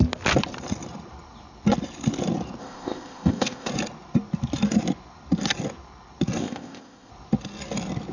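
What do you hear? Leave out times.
Rhythmic scraping strokes of a hand tool.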